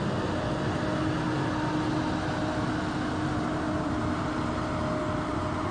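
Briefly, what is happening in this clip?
Diesel engine of a loaded log truck running with a steady drone, heard close to the camera.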